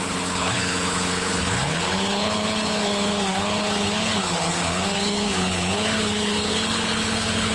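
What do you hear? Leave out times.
TimberKing 2520 portable band sawmill running with a steady engine hum.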